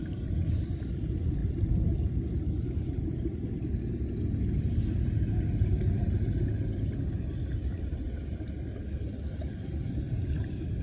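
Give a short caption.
Floodwater draining into a curbside storm drain grate as gloved hands clear debris from it: a steady low rush of water, with a few short splashes.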